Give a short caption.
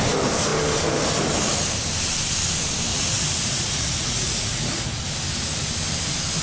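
Airbrush spraying paint: a steady high air hiss that breaks off briefly a few times.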